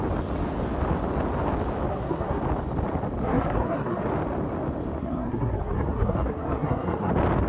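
Wind rushing over the microphone of a moving vehicle, with steady engine and road noise underneath.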